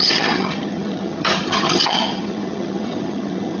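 Plastic gum-paste modelling tools being handled and set down on a stone countertop: several light knocks and clicks in the first two seconds.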